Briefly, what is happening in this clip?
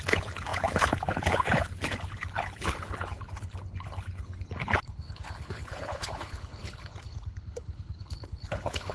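Water sloshing and splashing in irregular bursts, as if being stirred or disturbed by hand, over a faint steady low hum.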